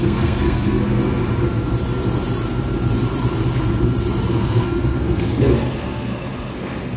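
Flatbed CNC knife cutting machine running, a steady mechanical hum as its gantry and tool head travel over the table. A high steady tone cuts off about five seconds in, and after a brief louder swell just after that the hum is a little quieter.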